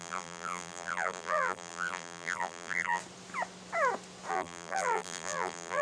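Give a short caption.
One-week-old Airedale terrier puppies squeaking and whimpering while nursing.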